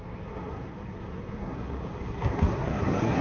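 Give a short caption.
Kanto Railway Joso Line diesel railcar going by on the track.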